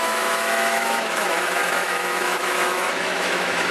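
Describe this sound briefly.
Spec Miata's four-cylinder engine at racing speed, heard from inside the cockpit, its revs climbing and falling again and again as the driver shifts gears and lifts for corners, with road and wind noise underneath.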